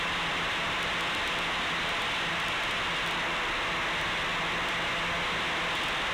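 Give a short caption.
Gaui 500X-S electric RC helicopter in flight, heard through its onboard camera's microphone over the analog FPV video link: a loud, steady hiss with a constant low hum, unchanged throughout.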